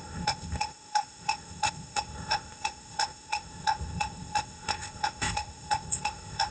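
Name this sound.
turn-signal flasher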